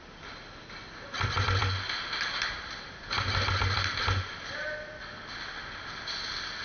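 Airsoft electric rifle (AEG) firing two short automatic bursts about a second and a half apart: a rapid string of clicks over the hum of the gearbox motor. The second burst is longer, about a second.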